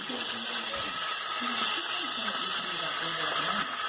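Hot cooking oil sizzling steadily in a frying pan, emptied of one batch of pork chops and waiting for the next.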